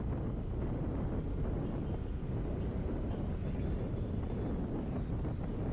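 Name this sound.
motorcycle ride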